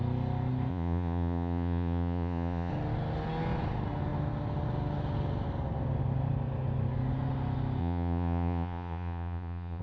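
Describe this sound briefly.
Snowmobile engine running under load while towing a passenger sled with riders, its pitch rising and falling as the revs change.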